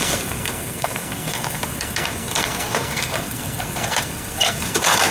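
Woven-wire fence clinking and rattling as a wire gate is unhooked from its wooden post: irregular light metallic clicks, with a longer scrape about four and a half seconds in.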